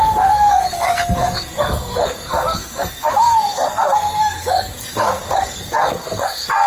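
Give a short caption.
Dog whining and yelping over and over.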